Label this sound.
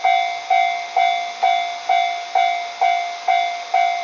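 crossing bell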